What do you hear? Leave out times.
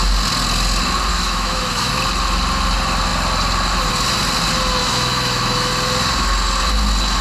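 Homemade backhoe excavator's small engine running steadily while its hydraulics work the boom and bucket.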